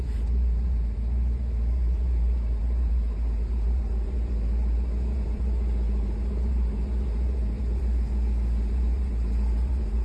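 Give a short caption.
Plymouth Trail Duster's engine idling steadily, a deep, even rumble.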